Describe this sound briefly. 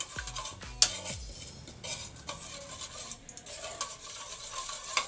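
Steel spoon stirring thick yogurt in a bowl, mixing in salt and chaat masala: a continuous wet scraping with a few sharp clinks of the spoon against the bowl's side.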